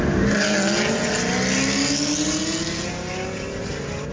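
Car engines at full throttle in a highway roll race, heard from inside a following car's cabin. The pitch climbs steadily through one gear, with a shift about half a second in and another near the end.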